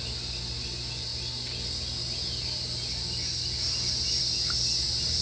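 Steady high-pitched insect chorus in the background, over a low steady hum.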